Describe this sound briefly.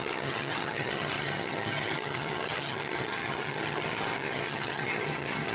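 A K'NEX parts feeder running: plastic gears, rods and connectors turning, driven by one electric motor. A steady whine sits under the mechanism's rattle.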